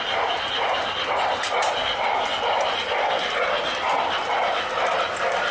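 Tinplate model train running on the layout, with a steady rhythmic pulse about two to three times a second.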